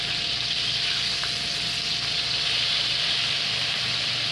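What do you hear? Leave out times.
Coated chicken breast tenderloins deep-frying in hot oil in a skillet, a steady sizzle throughout.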